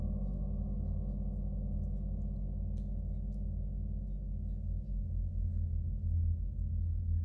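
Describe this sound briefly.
Tibetan gong ringing on in a long sustained tone with no new strike: a deep, pulsing low hum under a shimmer of higher overtones that slowly fade.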